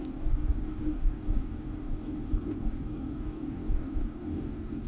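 Steady low hum with a few faint, short clicks scattered through.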